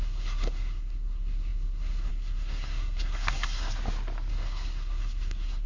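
A steady low hum in a pickup truck's cab, with short rustles and soft knocks of a winter jacket being pulled on.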